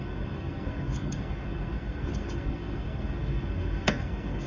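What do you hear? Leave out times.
Hair-cutting scissors snipping through long hair: a few light clicks of the blades.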